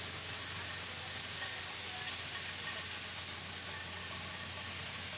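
Tractor-driven corn sheller running: a steady, loud rushing hiss with a low hum underneath.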